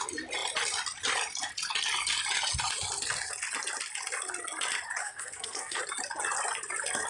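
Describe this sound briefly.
A net packed with live milkfish thrashing and splashing at the water's surface, a dense continuous crackle of small splashes and slaps, with people's voices in among it.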